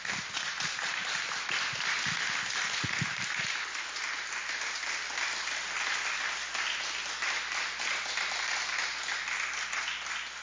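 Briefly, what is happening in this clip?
Audience applauding.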